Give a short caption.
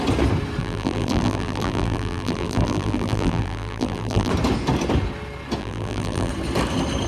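Peterbilt 520 automated side-loader garbage truck working a cart: its engine runs while the hydraulic arm lifts and dumps a wheeled bin, with a string of sharp bangs as the cart is shaken out and trash drops into the hopper.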